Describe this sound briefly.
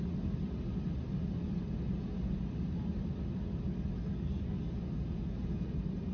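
Steady low rumble inside the cabin of an Airbus A320-200 taxiing, its engines at low taxi power.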